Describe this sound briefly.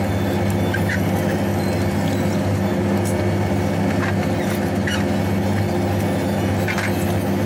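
Steady low drone of a ferry's engines heard inside a passenger cabin.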